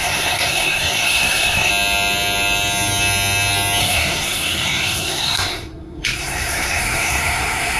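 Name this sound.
hair clipper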